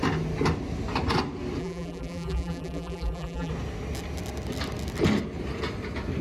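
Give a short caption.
Heavy construction machinery's diesel engine running steadily.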